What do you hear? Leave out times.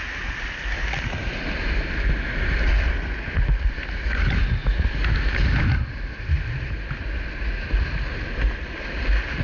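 Whitewater rapids rushing around a kayak.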